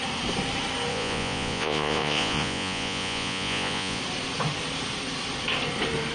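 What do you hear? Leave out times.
Hyundai HX360 crawler excavator's diesel engine and hydraulics working steadily as it digs into a dirt pile and swings. Several clanks and knocks from the bucket and boom come through it.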